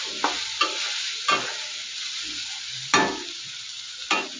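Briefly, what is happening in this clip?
Diced potatoes sizzling in hot oil in a metal kadai, stirred with a flat steel spatula that scrapes and clicks against the pan at irregular moments over a steady frying hiss.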